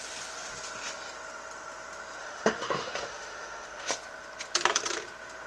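Knocks and clatters of a plastic air fryer basket and pan being pulled out and handled, several sharp hits in the second half, over a steady hum.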